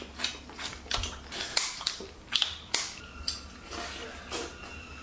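Close-up eating sounds: fried spiny lobster shell crackling and cracking as it is bitten and sucked, an irregular run of sharp clicks, several a second.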